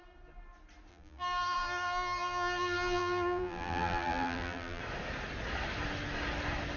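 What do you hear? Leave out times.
Indian Railways express locomotive horn sounding two blasts.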